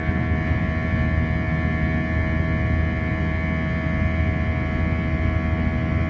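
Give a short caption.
Airbus A321 cabin noise during climb after takeoff, heard from a window seat just ahead of the wing engine: a steady turbofan drone carrying several steady whining tones.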